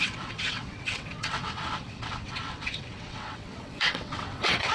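Work noise from dismantling an aluminium conservatory roof: a run of short creaks and scrapes from tools on the aluminium sections, then two sharp knocks about four seconds in and again a moment later.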